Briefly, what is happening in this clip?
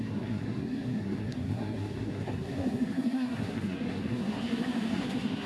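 Heavy truck engine idling steadily, with voices in the background.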